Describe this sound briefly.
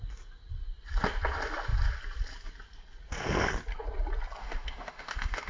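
A hooked snakehead splashing and thrashing as it is hauled through shallow, weedy water.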